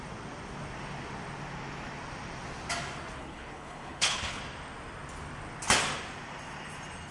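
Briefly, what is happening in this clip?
Steady low rumble of city traffic and engines.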